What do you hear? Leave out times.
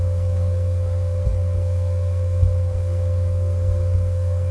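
Steady low electrical hum with a fainter higher tone, typical of a recording-setup microphone.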